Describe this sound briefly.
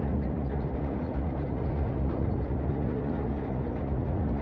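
Freight train rolling along the track: a steady, loud low rumble of wheels on rail, with faint clicking and rattling.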